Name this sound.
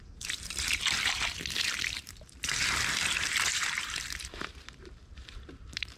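pouring water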